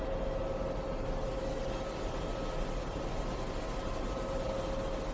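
Steady background hum and hiss with a constant mid-pitched tone, joined by a fainter higher tone about one and a half seconds in; no clear clicks from the fittings stand out.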